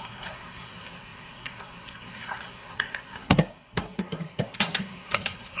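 A crock pot's stoneware insert being handled and lifted out of its base, with knocks and clattering of the crock against the base, and wet boiled peanuts and brine sloshing inside. One heavy knock comes about halfway through, then a quick run of clatters, and a short ring near the end as the crock is lifted clear.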